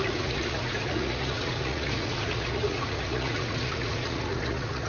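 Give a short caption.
Aquarium water trickling and bubbling steadily, with an irregular gurgle over a constant low hum from the tank's equipment.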